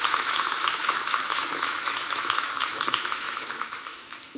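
Audience applauding, a dense patter of many hands clapping that fades away over the last second or so.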